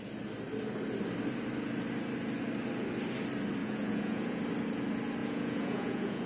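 Steady low background hum with a hiss, slightly louder from about half a second in.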